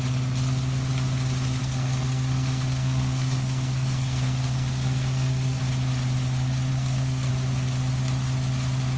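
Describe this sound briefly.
Engines of a walnut harvester and a self-propelled bank-out cart running at a constant speed, a deep, even hum with no revving, while the harvest is unloaded from harvester to cart.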